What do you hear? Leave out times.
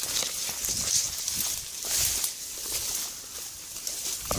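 Leaves and branches brushing and rustling as someone pushes through dense undergrowth holding a phone, with crackling handling noise against clothing.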